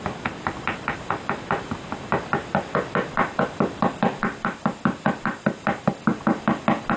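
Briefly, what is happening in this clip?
Sumi-e brush dabbed repeatedly against a shikishi painting board to stipple in grass.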